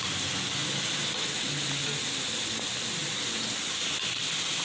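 Corn vadais deep-frying in hot oil in a kadai, a steady sizzling hiss, with a few light utensil clicks as they are lifted out onto a plate; the sharpest click comes about four seconds in.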